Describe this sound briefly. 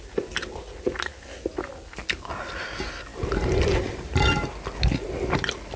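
Close-miked eating sounds: chewing with many wet mouth clicks as a man eats rice and curry by hand, and his fingers mixing rice in the curry on the plate.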